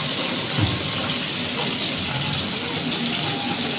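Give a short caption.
Steady hissing and bubbling of a pan of squash and string beans simmering in coconut milk.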